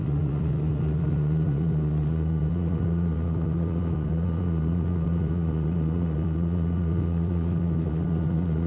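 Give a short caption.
Steady drone of an ATR 42-300's twin Pratt & Whitney PW120 turboprop engines and propellers heard inside the passenger cabin during descent.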